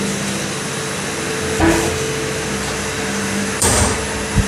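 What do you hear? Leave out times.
Aluminium-profile kitchen cabinet door being swung and knocking shut against its frame.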